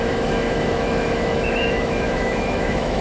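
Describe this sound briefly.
Large crawler crane's diesel engine running at a steady pitch, a constant drone with a held hum.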